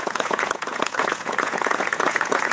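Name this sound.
applause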